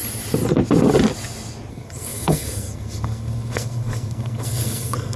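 Hard plastic knocks and clatter as a Ryobi 18V battery pack's circuit board, in its plastic frame, is handled and set down on a wooden table. There is a short burst of knocks about half a second in and a single knock a little later.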